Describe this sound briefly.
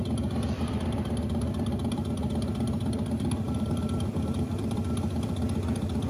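A themed ride bike's onboard speakers play a steady idling motorcycle-engine rumble.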